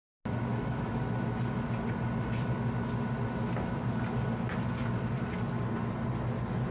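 Steady low room hum, like a running air conditioner or fan, starting abruptly under half a second in, with a few faint clicks; the sharpest click comes about four and a half seconds in.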